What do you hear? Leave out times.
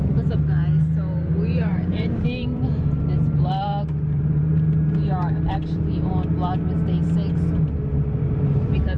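Bus engine running, heard inside the cabin as a steady low drone whose pitch shifts a few times, with people's voices talking over it.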